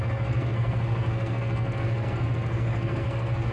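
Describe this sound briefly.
Semi-truck diesel engine running steadily at highway cruising speed, heard from inside the cab as a strong, even low drone.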